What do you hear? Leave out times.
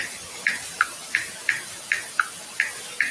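Typing.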